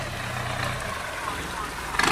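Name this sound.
boat engine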